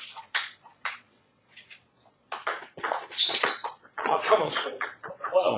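Table tennis ball clicking sharply off bats and the table in a short exchange of serve and returns, about half a second apart. About halfway through comes a louder, busier stretch of mixed noise that includes voices.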